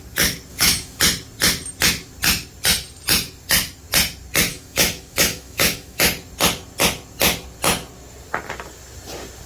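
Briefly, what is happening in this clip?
Steady blows of a short-handled sledge on a steel bolt-and-nut setting tool, driving a concrete anchor into its drilled hole so that it expands and sets.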